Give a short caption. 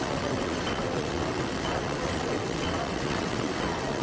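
Liberty ship's three-cylinder triple-expansion steam engine running at full speed.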